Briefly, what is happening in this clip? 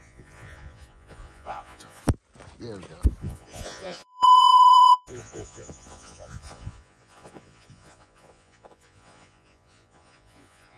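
A single censor bleep.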